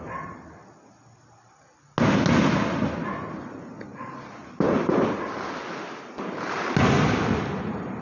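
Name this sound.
fireworks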